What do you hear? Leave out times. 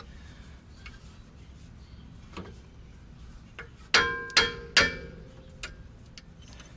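Sharp metal-on-metal taps and clinks with a brief ring, from brake caliper hardware and tools as the pad spring is pressed down and the retaining pin is fitted.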